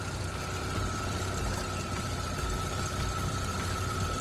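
Outboard motor running steadily at slow trolling speed: a constant low hum with a thin, faint high whine above it.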